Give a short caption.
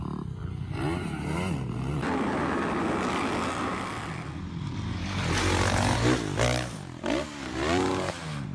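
Motocross dirt bike engine revving hard and easing off as the bike is ridden over the track.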